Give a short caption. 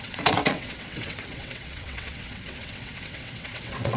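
Kimchi fried rice sizzling in a nonstick pan.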